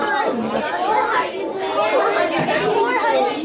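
Chatter of many children talking at once, their voices overlapping as the class talks in small groups at their tables.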